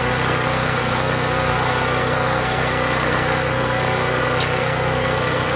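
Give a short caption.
Husqvarna Soff-Cut 150 gas-powered early-entry saw running steadily, its diamond blade cutting a control joint into green concrete.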